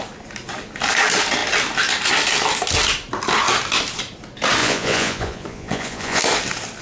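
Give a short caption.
Plastic shrink wrap and foil card packs being torn, crumpled and handled as a sealed trading card box is opened: irregular crackling and rustling with scattered sharp clicks and knocks.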